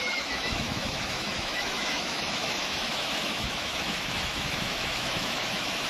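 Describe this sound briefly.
Fast-flowing floodwater rushing and churning along a concrete embankment.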